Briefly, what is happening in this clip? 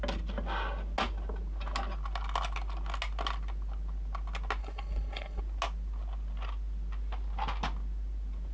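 Objects being handled on a workbench: a clear plastic case and small parts moved and set down, giving irregular clicks, taps and rustles.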